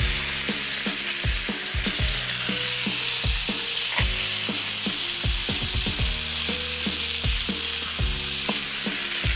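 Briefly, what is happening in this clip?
Meat frying in a hot pan, a loud steady sizzle, with occasional light clicks.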